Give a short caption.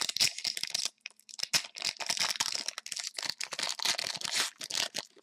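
Plastic wrapper of a 2011-12 Score hockey card pack crinkling and crackling as it is worked open and torn.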